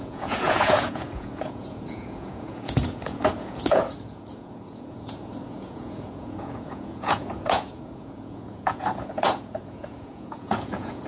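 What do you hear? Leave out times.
Small plastic toy pieces and their packaging being handled: scattered clicks and taps, with a few louder rustling swishes.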